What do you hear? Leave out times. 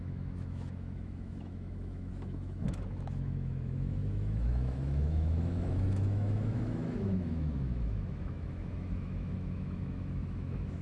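Turbo-diesel engine of an old Dodge Caravan running while driving, heard inside the cabin.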